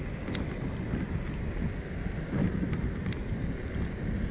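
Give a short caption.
Skateboard wheels rolling over rough asphalt: a steady low rumble with wind on the microphone and scattered sharp clicks from cracks and grit in the road.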